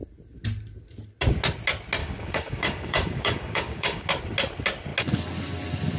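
A large knife blade chopping at a thin bamboo stick laid on a wooden board, trimming it down: a fast, even run of sharp chops, about four a second, that begins about one and a half seconds in and stops abruptly near the end.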